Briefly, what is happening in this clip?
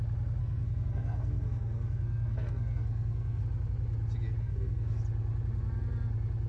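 Can-Am Commander side-by-side's engine idling steadily, a low even drone that does not rev up or down.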